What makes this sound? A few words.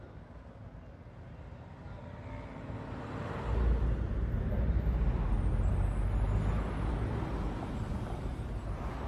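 street traffic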